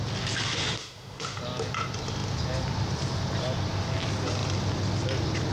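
Steady low rumble of a train still out of sight, slowly getting a little louder, with a few brief quiet voices and small ticks over it.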